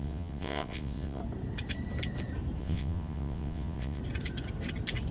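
Plastic buckles and clips of a chest-strap mount giving several small clicks as they are handled, over a steady low rumble.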